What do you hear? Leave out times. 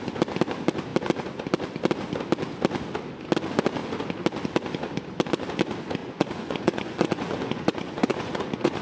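A 100-shot consumer firework cake firing in a rapid, unbroken string of shots.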